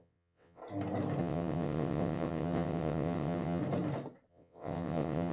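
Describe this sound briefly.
Electric domestic sewing machine stitching a hem.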